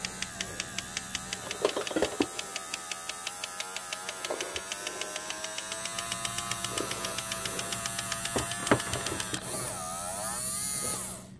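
Salt and pepper shakers shaken over a plastic mixing bowl, the grains rattling in a fast, even rhythm over a steady hum, with a few louder knocks. Near the end a brief squeaking as a stiff lid is worked open.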